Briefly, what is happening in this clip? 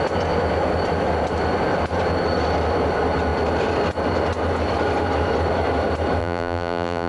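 A consist of EMD GP40 diesel-electric locomotives rolling slowly past close by, their 16-cylinder two-stroke diesels running with a steady low drone and steady high whining tones.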